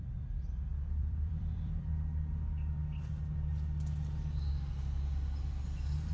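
Steady low rumble throughout, with a few faint, short high chirps here and there.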